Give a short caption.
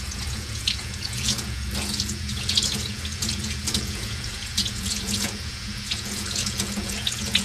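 Tap water running steadily into a stainless steel sink and splashing over a goose breast as hands rub and rinse it, with a low steady hum underneath.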